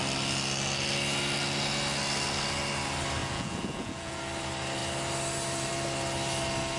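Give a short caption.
Kobelco crawler excavator's diesel engine running steadily as the machine travels under its own power up a ship's loading ramp.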